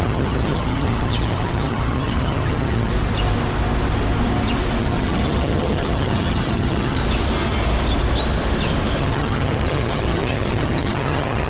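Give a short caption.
Steady rumble of traffic on the elevated highway overhead, a continuous deep drone, with scattered faint high chirps over it.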